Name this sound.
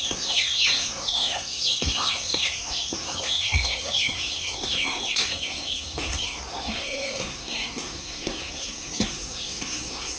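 bird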